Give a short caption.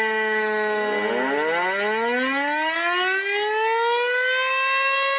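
Outdoor warning siren of the tornado or civil-defense kind.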